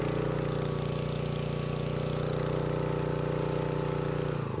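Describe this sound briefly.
Kubota GS280 petrol engine running at full throttle, belt-driving a high-pressure water pump, with the hiss of the water jet.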